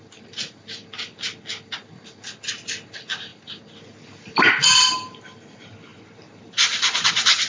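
Watercolour brush dabbing and stroking on mixed media paper: faint soft ticks, about three or four a second, a brief knock with a short ring about halfway through, then a second of quicker, louder brushing near the end.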